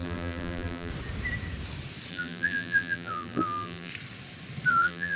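Short, wavering whistled notes in several small groups, with a sharp click about three and a half seconds in; a low rumble of noise fades out before the whistles start.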